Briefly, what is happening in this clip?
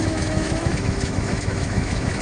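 Vintage belt-driven threshing machine running, powered by an old tractor.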